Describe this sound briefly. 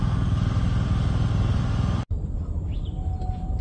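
Outdoor ambience recorded on a phone while walking, with wind rumbling on the microphone.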